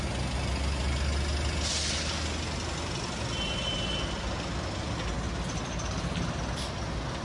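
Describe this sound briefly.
Road traffic at a city intersection.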